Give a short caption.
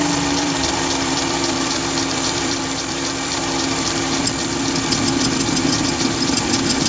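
Chinese mini lathe running a 10 mm four-flute end mill that is milling a slot in brass bar: a steady motor and gear hum with a high whine.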